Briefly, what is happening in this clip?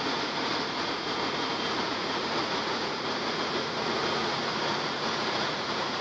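Steady, loud drone of a ship's engine-room machinery running: a dense rushing noise with a few faint steady tones on top, unchanging throughout.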